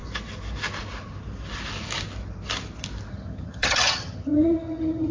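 Kitchen knife cutting through a red dragon fruit on a stainless-steel counter: faint scrapes and clicks of the blade through the skin, then a short, louder scrape about three and a half seconds in as the fruit is split.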